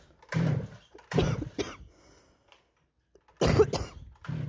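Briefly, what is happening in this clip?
STIHL two-stroke chainsaw being pull-started on choke: about a dozen quick pulls of the starter cord in two runs, each a short whirr of the engine turning over that falls in pitch.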